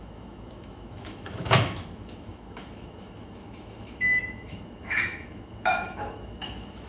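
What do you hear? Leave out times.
Electrolux microwave oven being loaded and set.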